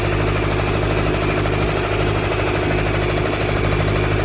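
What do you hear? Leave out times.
A 1969 McCormick B-275 tractor engine runs at a steady speed while it pulls a plow through the ground. The engine note stays even throughout.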